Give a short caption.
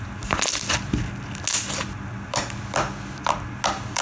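Pink clicky slime made with Fevicol and Fevigum popping and clicking as fingers press and stretch it, air pockets bursting.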